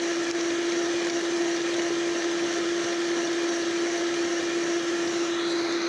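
Electric hand mixer running at a steady speed, its twin wire beaters whisking liquid cake batter in a bowl: a loud, even motor whine with one steady tone.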